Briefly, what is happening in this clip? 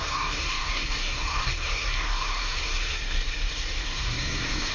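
TM KZ10B 125 cc two-stroke shifter kart engine at racing speed, heard on board. The revs climb through the gears and fall away sharply for the corners several times.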